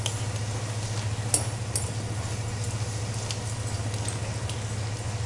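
Steady low hum throughout, with scattered faint light clicks and ticks over it.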